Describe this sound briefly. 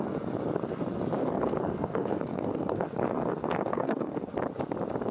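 Sled running down a stainless steel bobsled track at speed: a steady rumbling rush with many quick clicks and knocks.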